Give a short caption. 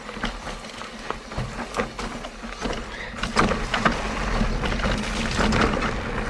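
Mondraker Crafty Carbon RR electric mountain bike ridden over rough trail: tyres rolling on dirt and rock with many sharp knocks and rattles from the bike, over a steady low wind rumble on the microphone.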